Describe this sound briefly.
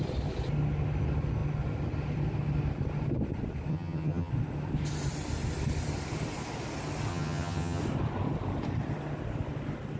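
Steady outdoor street noise of vehicles and workshops.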